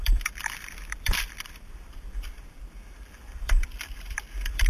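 Ice tools and crampons striking brittle waterfall ice as a climber moves up: about six sharp, irregular strikes, the loudest about a second in, some followed by a brief spray of breaking ice.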